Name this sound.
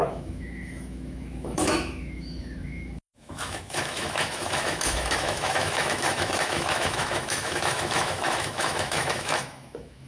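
nut chopper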